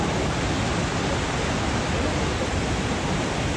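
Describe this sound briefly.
A tall waterfall running high in the rainy season, making a steady rushing noise.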